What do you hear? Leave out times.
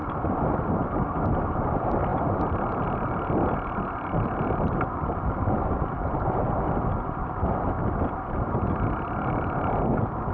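Wind rushing over the microphone of a moving bicycle, mixed with tyre-on-asphalt rumble, with a few sharp knocks scattered through.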